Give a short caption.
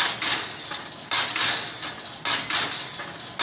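Homemade steel rice-transplanter prototype running its motor- and chain-driven planting mechanism.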